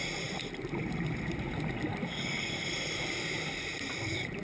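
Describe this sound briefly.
Muffled underwater noise heard through a camera housing.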